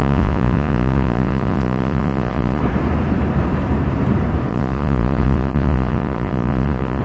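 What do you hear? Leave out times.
A car driving at road speed, heard from inside the cabin: steady engine hum and tyre and road noise.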